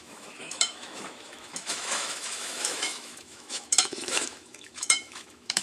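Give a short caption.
Spoon and utensils clinking against a bowl of noodle soup, with several sharp clinks and longer swishing stretches as the broth and noodles are stirred.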